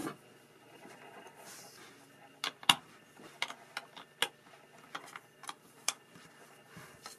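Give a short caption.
LEGO bricks being handled and pressed together by hand: irregular sharp plastic clicks and clatter, some loud, over faint room tone with a faint steady high whine underneath.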